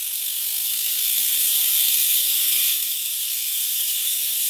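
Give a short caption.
BMW G 310 R's single-cylinder engine revving through its stock silencer.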